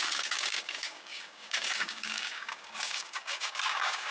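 Rustling and scraping of MRE packaging being handled: the plastic flameless-ration-heater bag, then a cardboard entrée carton. It starts with a long rustle, followed by several shorter scrapes.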